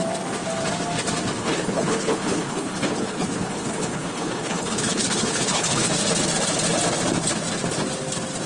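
Automatic car wash heard from inside the car: water spray and cloth brushes scrubbing and slapping against the windshield. The scrubbing grows louder and denser about five seconds in, as the brushes cover the glass.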